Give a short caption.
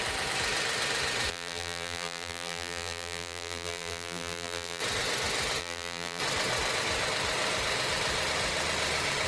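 Freshly rebuilt Mopar 383 big-block V8 idling steadily on an engine test stand, its exhaust running through Flowmaster 40 Series mufflers.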